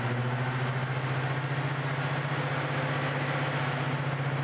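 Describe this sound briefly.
Class 55 Deltic locomotive's Napier Deltic two-stroke diesel engines idling with a steady low hum.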